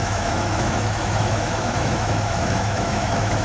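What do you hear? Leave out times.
Tractor-driven threshing machine running steadily: the New Holland 640 tractor's engine and the thresher's drum make an even, continuous noise with a low hum under it.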